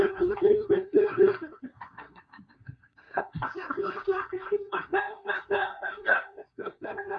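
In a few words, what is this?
laughter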